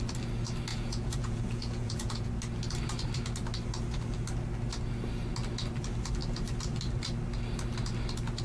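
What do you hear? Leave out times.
Rapid, irregular clicking of typing on a computer keyboard, over a steady low hum.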